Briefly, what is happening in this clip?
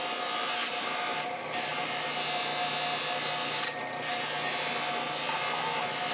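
Steel saw-blade edge held against a wheel turning on an electric motor, a steady rubbing grind.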